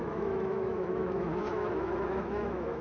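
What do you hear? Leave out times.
Many bees buzzing together at a large beehive: a dense, steady hum that wavers slightly in pitch and swells briefly now and then.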